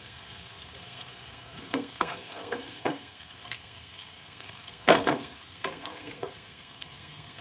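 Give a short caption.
Sabudana vadas sizzling in hot oil while a wire-mesh strainer and a perforated steel spoon lift them out. The metal utensils knock and scrape against the pan in scattered sharp clicks.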